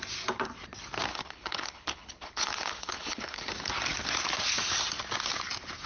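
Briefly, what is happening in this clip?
Paper crinkling, rustling and tearing as a handmade paper blind bag is opened and its folded paper contents are handled.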